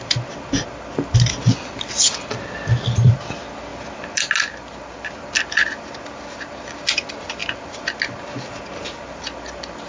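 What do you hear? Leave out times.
Parts of a Planet Eclipse CS3 paintball marker being handled and fitted together by hand: irregular light clicks, taps and knocks of metal and plastic pieces, a few louder than the rest.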